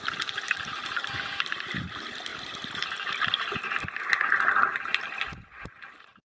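Underwater sound: a steady rush of water and bubbling, scattered with short sharp clicks. It swells about four seconds in, then fades and cuts off about six seconds in.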